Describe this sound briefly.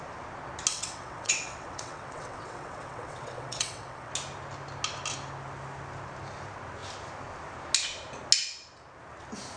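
Irregular single metallic clicks and clinks from a ratchet and long extension working a bolt deep inside an engine, over a steady low hum.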